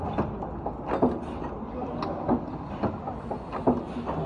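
Automatic chain-link bending machine running through its cycle: steady machine running noise with a metallic clank roughly every one and a third seconds as the dies form each link, and lighter clicks in between.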